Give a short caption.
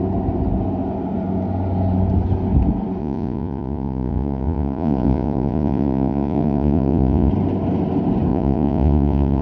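Kubota DC-70 rice combine harvester's diesel engine running steadily while it harvests, growing gradually louder as the machine comes closer.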